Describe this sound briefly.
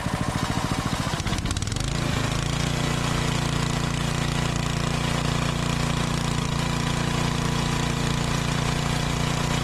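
Briggs & Stratton 8 HP I/C single-cylinder engine on a log splitter, running on a newly replaced carburetor.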